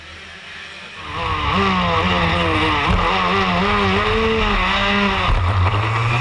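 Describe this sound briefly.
A low steady hum.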